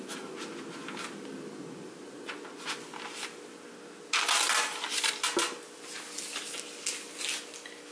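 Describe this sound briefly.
Parchment paper rustling and crinkling in a metal baking pan in short bursts as small squares of cheese are set down on it by hand, over a faint steady hum.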